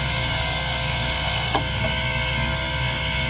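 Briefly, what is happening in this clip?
Small ultrasonic cleaner running with water circulated through its tank by a small pump: a steady electric buzz made of many held tones, with scattered faint clicks.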